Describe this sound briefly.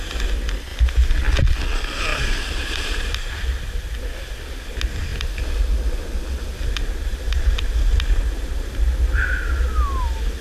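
Wind rushing over the camera microphone with the hiss and scrape of sliding downhill on groomed snow.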